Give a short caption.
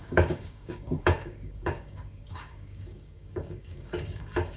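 Gram-flour batter being mixed by hand in a cut-glass dish.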